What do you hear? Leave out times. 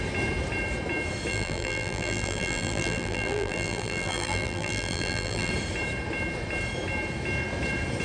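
Loaded container wagons of a Tasrail freight train rolling past at steady speed, with a continuous rumble of wheels on rail. Over it the level-crossing warning bell rings steadily.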